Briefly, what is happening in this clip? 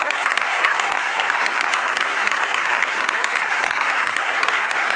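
Large arena crowd applauding.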